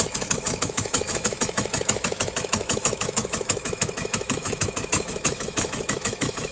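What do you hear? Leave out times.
A fishing boat's engine running steadily with a fast, even beat.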